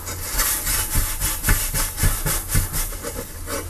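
A steel-wool Brillo pad scrubs back and forth against the flame-out sensor inside a propane torpedo heater, about two strokes a second. It is scouring off the oxidation layer that keeps the sensor from detecting enough heat and makes the heater flame out.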